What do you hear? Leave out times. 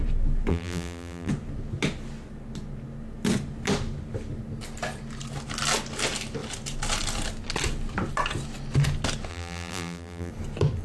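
Trading cards and their plastic sleeves and packaging being handled.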